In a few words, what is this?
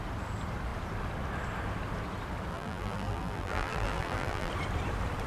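river water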